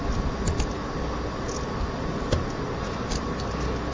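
A few sharp computer mouse clicks over a steady low background rumble and hiss.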